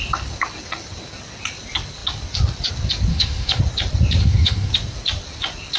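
A quick series of faint, evenly spaced clicks, about three a second, over a soft low rumble in the middle.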